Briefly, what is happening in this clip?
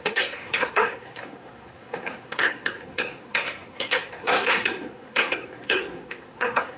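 Irregular metallic clinks and clanks of hand tools knocking against metal engine parts, some single and some in quick runs of several clicks.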